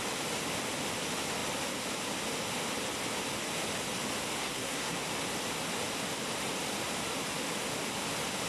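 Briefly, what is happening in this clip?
Waterfall: river white water pouring and crashing over rocks in a loud, steady rushing noise.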